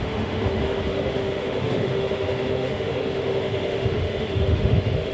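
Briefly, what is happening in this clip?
Model train running along the layout track: a steady rolling noise of the wagons on the rails with a constant hum from the locomotive's motor.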